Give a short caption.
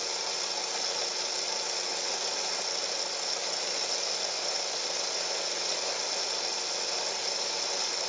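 Steady machine hum over hiss, unchanging throughout, with no separate events.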